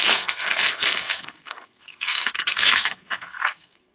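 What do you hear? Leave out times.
Loud crinkling and crackling of a pan liner being handled as a sheet pan is readied.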